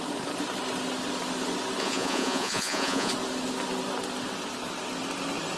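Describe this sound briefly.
Thin metal blade scraping rust scale off a corroded steel steering tie rod end held in a vise.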